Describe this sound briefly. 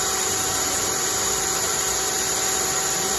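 Cordless drill running continuously at a constant speed, spinning a homemade wooden centrifuge rotor: a steady motor whine over a whirring hiss.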